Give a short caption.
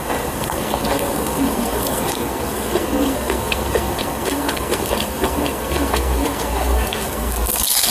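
Close-miked mukbang eating: chewing with crisp, crunchy bites of a meal of rice, fried salted fish, crispy tofu and raw herbs eaten by hand.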